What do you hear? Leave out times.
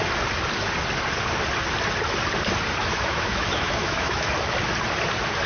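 A forest stream running steadily, with a few faint clicks from gear being handled close by.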